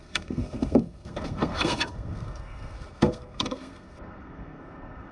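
Handling noise aboard a fishing kayak while a freshly caught bass is dealt with: a few sharp knocks and clicks among rustling and thumps over a low rumble.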